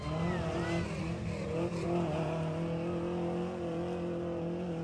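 Off-road race truck engine running hard at high revs. Its pitch dips briefly about a second in, then holds steady, and the sound cuts off suddenly at the end.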